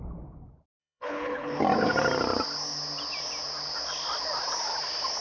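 After a brief silence, an animal gives one loud, short growl about one and a half seconds in. Under it run a steady high-pitched whine and low held tones.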